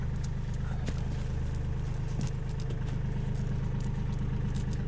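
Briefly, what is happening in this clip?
Bobcat tractor's engine idling steadily, with a few sharp metallic clinks of log chain and grab hooks being handled.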